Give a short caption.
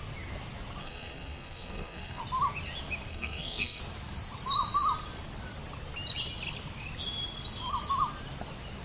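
Countryside ambience of several birds chirping and calling over a steady hiss.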